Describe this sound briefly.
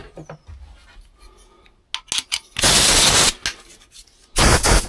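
Workshop rummaging: scattered knocks and clunks of things being moved and put down, like doors and drawers.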